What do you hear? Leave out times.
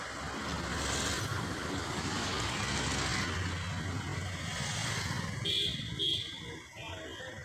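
Road traffic noise heard from a moving vehicle.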